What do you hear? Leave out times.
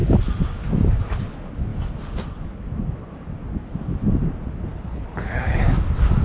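Wind buffeting the microphone in uneven gusts, with irregular footsteps and rustling underfoot.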